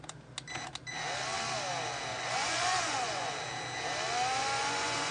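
Milwaukee M12 cordless drill spinning a motorcycle valve against its seat in the cylinder head to lap it in. After a few clicks, the drill starts about half a second in; its motor whine rises and falls in pitch several times, then holds steady. Under it is the gritty, sanding scrub of lapping compound between the valve face and the seat.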